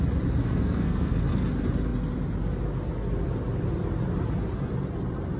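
Steady rushing noise of automatic car wash machinery and water, heard from inside the car.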